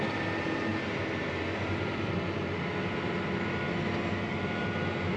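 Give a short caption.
John Deere 9560R articulated tractor's diesel engine running steadily under load while pulling a tillage disc, heard from inside the cab as an even drone with a low hum.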